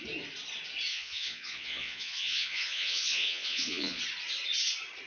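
Domestic racing pigeons in a loft: low cooing, once about half a second in and again about four seconds in, over steady high-pitched chirping.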